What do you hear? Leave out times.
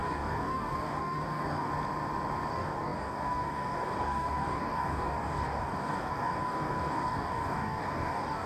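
Onboard sound of an RC P-51D Mustang model in flight: the steady high whine of its electric motor and propeller over constant wind rush. The whine shifts slightly in pitch a few times as the throttle changes.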